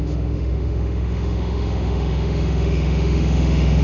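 A vehicle engine idling steadily, getting a little louder in the second half.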